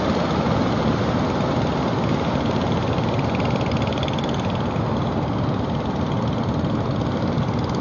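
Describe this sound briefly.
Motors of several returning fishing boats, outrigger boats and a larger fishing vessel, running steadily as they approach, mixed with waves breaking on the shore.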